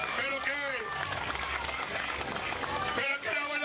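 A man speaking loudly and emphatically into a microphone over a public-address system, with crowd noise and some clapping behind him.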